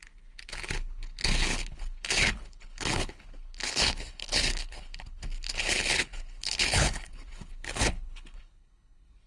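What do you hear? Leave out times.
Velcro hook-and-loop strips being peeled apart by hand: a run of short, quick rips.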